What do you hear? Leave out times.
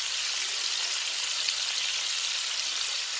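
Masala-coated fish pieces shallow-frying in hot oil on a flat iron tawa.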